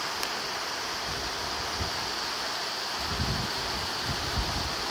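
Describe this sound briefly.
Heavy rain pouring steadily, a constant hiss of downpour on paving and grass.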